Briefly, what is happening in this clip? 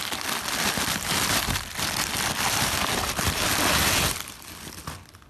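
Clear plastic wrapping around handbags crinkling and rustling as it is handled by hand.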